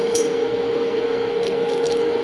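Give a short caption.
Steady hum of an induction cooktop heating a pot of water, with scattered light clicks and knocks as cauliflower florets are dropped into the pot.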